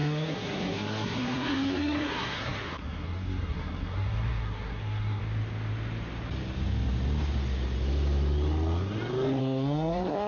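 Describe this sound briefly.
Sports-car engines accelerating hard, one clip after another with abrupt cuts, revs rising repeatedly through the gears.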